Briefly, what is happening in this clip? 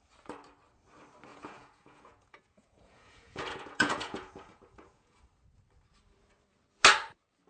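Scattered metallic clanks, clicks and rattles from the metal track rails and adjustable leg posts of a swing-blade sawmill being fitted together by hand, with a few sharp, loud knocks among softer clatter.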